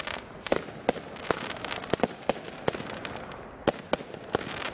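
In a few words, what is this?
firework barrage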